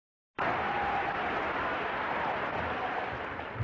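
Large audience applauding, starting abruptly about half a second in and easing slightly.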